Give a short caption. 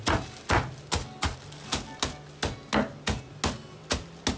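Wooden rolling pin pounding cucumber pieces in a plastic bag on a cloth-covered steel counter.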